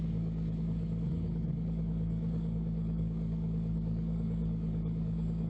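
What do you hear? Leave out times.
Turbocharged GT-R engine running steadily at low, even revs.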